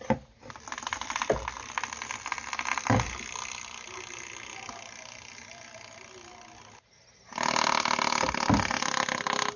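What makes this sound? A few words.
snake tail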